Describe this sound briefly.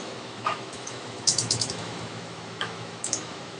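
Computer keyboard being typed on: short irregular runs of key clicks with pauses between them.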